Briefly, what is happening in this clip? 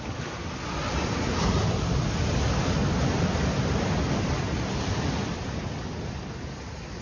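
Ocean waves breaking on a rocky boulder shore, the surf swelling and ebbing in about four long surges of hissing, washing water.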